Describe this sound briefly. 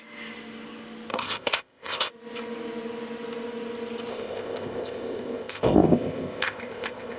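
Hands handling blue painter's tape on a wooden lure, making small clicks and rustles, over a steady low hum.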